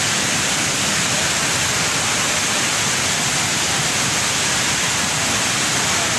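Jewel Changi's Rain Vortex indoor waterfall: a steady, unbroken rush of falling water that fills the space.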